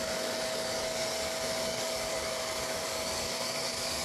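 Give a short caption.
Wet-pickup vacuum's motor running steadily under suction while drawing water out of a rug, with a constant whine whose pitch wavers slightly.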